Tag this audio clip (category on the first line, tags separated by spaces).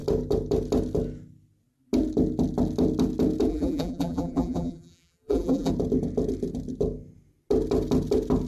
Sound effects > Objects / House appliances
knock glass Phone-recording window